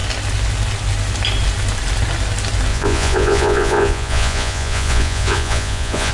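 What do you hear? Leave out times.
Wooden spatula stirring and scraping sliced capsicum and onion through a thick sauce in a grill pan, over a low steady sizzle.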